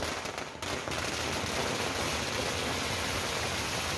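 A long string of firecrackers going off: a few separate cracks in the first second, then an unbroken rapid crackle.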